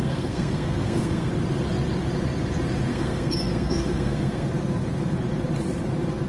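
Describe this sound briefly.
A steady low rumble with a constant hum running under it, and a few faint clicks scattered through.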